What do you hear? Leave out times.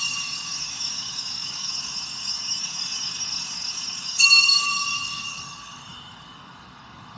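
Altar bell rung at the elevation of the consecrated host.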